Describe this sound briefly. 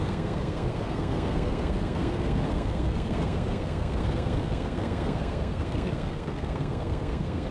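Wind noise buffeting the camera microphone on a 2007 Suzuki SV1000S at highway speed, with the bike's V-twin engine running steadily underneath at a constant speed.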